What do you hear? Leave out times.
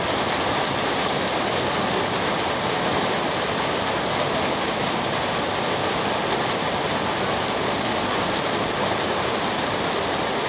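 Heavy rain falling steadily on wet pavement, an even hiss of drops.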